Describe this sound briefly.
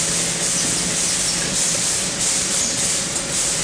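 Running bottle case-packing machine and conveyor line: a steady hiss and machine hum.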